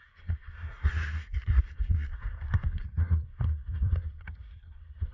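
Handling noise on an action camera: irregular knocks, clicks and rubbing against the housing, with a low rumble on the microphone and a brief rustle about a second in.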